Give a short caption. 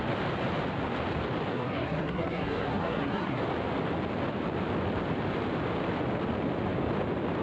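Steady wind rushing over the microphone of a moving motorcycle.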